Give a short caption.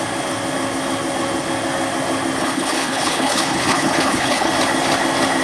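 WDM-3A diesel-electric locomotive's ALCO 16-cylinder engine running as it approaches slowly, growing steadily louder.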